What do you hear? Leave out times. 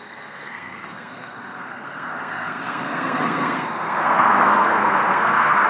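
Vehicle noise.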